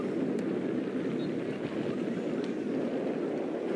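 Steady wind rush on the microphone over open-air field ambience, with faint distant voices of players and spectators.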